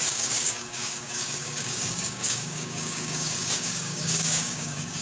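Soft rustling and handling noise close to the microphone, in short irregular brushes, over a faint low steady hum.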